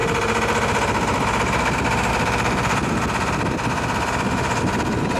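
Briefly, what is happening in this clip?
Sailboat's engine running steadily under way, a fast even mechanical chugging.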